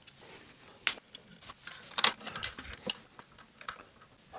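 Light clicks and knocks of 3D-printed plastic parts being handled and pushed together, a handful of separate sharp ticks with the loudest about two seconds in.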